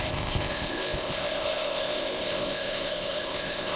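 Handheld angle grinder running under load, its abrasive disc grinding down a weld on a steel grill frame. A steady motor whine over the rasp of disc on metal.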